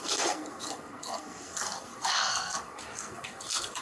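Spicy chips being crunched and chewed, in short irregular crunches, with one sharp click near the end.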